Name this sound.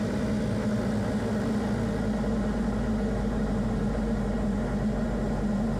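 airplane engine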